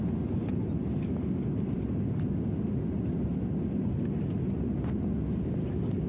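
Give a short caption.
Steady low rumble of airliner cabin noise in flight, the engine and airflow noise heard inside an Airbus A330-300's passenger cabin.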